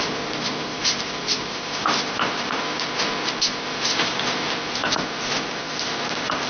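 Dry rolled oats clicking and rustling as a soft dough is pressed and rolled through them in an enamel dish: about six sharp light clicks in small groups, over a faint steady hum.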